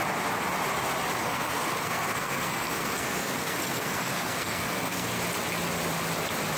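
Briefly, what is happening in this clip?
Heavy rain falling steadily.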